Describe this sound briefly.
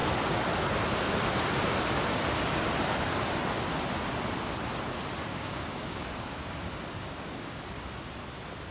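A fast mountain creek rushing.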